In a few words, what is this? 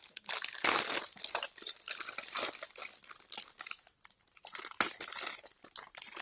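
plastic bag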